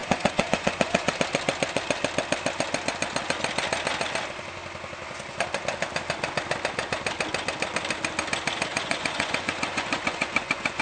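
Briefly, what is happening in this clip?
Engine-driven jumping-jack tamping rammer pounding the track ballast, a fast even hammering with its small engine running.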